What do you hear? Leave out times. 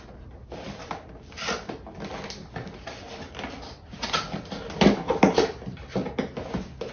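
Cardboard gift box being opened and a cut-glass bowl taken out of its packaging.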